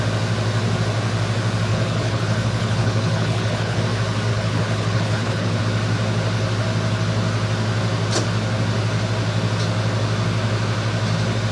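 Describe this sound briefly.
Steady electrical hum of a welding machine: a strong low drone with overtones.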